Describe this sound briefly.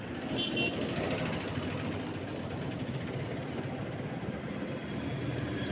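Road traffic passing.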